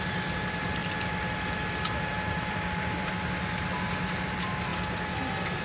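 Steady hum of an airliner cabin's air system, with a faint steady high whine running through it and a few small clicks and knocks.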